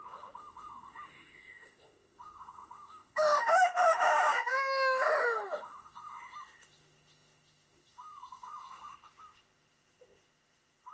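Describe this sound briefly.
Caged zebra doves (perkutut) cooing over and over in short staccato phrases, the vigorous singing used to lure wild doves.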